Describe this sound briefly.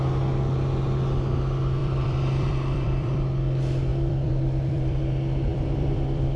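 Outboard motor pushing an inflatable boat at a steady cruising speed, a constant engine drone with the rush of water along the hull.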